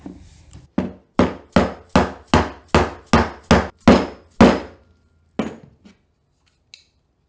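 A run of about ten quick, even hammer blows, then one more after a short pause: a steel hex nut being driven into the bore of a 3D-printed plastic headset-press body.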